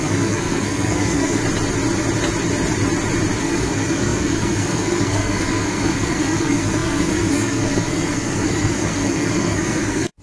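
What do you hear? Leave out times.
Steady whirring hum and hiss of a kitchen fan running over the stove.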